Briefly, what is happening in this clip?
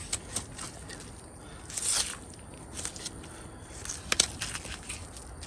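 Handling noise from butchering a deer carcass: scattered small knocks, clicks and scrapes.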